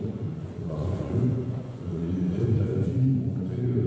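A man's voice over a public-address system, muffled and indistinct.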